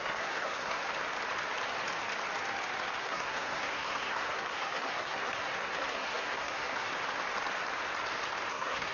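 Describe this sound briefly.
Audience applauding.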